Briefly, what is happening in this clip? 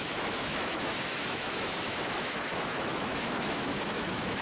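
Loud, steady roar of strong wind buffeting the camera microphone, mixed with heavy storm surf breaking against the shore.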